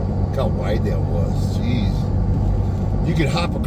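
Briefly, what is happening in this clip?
Car engine and road noise heard from inside the cabin while driving: a steady low drone.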